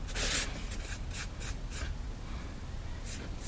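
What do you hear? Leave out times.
Paintbrush dry-brushing across carved brick texture.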